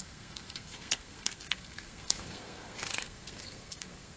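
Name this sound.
clicks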